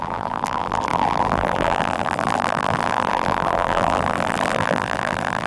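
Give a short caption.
Road traffic going past close by, cars and an electric trolleybus.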